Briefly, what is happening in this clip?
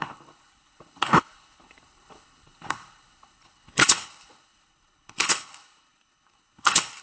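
Pneumatic staple gun firing staples into the joints of a wooden Langstroth beehive frame.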